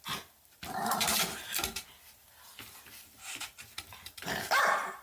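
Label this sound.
dog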